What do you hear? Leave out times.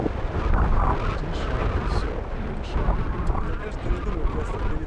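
Wind buffeting an outdoor microphone in uneven gusts, with people's voices talking unclearly under it.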